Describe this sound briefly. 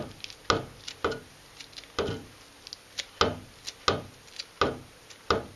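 Kitchen scissors snipping celery leaves into a plastic blender jug. A couple of single snips come first.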